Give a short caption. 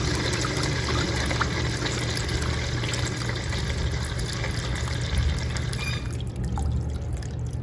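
Zurn sensor-operated flushometer flushing a porcelain urinal.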